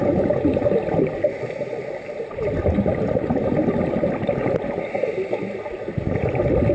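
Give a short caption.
Scuba regulator breathing heard underwater.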